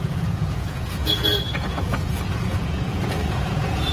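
Steady low background rumble, with a few faint clicks and a short high-pitched tone about one and a half seconds in and again near the end.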